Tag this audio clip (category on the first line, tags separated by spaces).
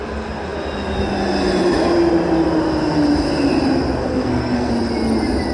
Sound effects > Vehicles
tram tampere rain